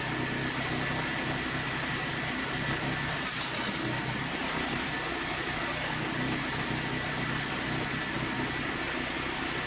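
Portable band sawmill running steadily, its engine holding an even speed with a faint high steady tone above it.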